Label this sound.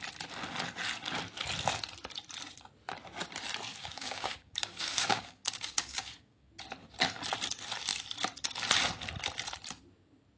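clam shells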